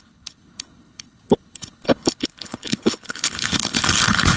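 Clear plastic stamp-set packaging being handled and torn open. A few light clicks at first, then crinkling and tearing that builds from about halfway through, with a sharp snap near the end.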